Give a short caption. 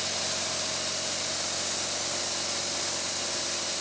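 Logmaster band sawmill with an 86 hp engine, running at a steady speed. Its engine hum sits under a strong, even high hiss.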